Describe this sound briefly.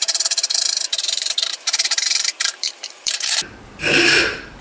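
A pierced shaping rasp scraping a small hardwood block in repeated strokes.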